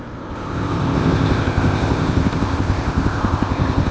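Kawasaki KLX250SF's single-cylinder four-stroke engine running steadily at low revs, its firing pulses coming fast and even; the level rises a little over the first second.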